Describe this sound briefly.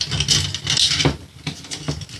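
Phonograph mainspring from a Cecilian two-spring motor being coiled by hand into its barrel: the steel spring clicks and scrapes against the barrel in a quick rattling run.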